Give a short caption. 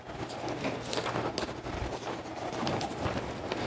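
Paper rustling as a thick stack of printed notes is leafed through page by page: a continuous crackly rustle with scattered small crinkles and taps.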